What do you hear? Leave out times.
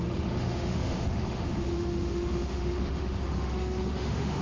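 Mercedes-Benz O405 bus from inside the cabin: a low diesel drone under the howling whine of its ZF automatic gearbox.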